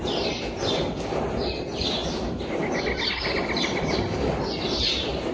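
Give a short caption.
Small birds chirping over and over in quick high notes.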